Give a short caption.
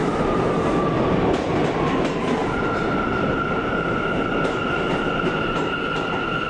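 A Bombardier R179 subway train pulling into an underground station: wheels rumbling and clacking over the rail joints.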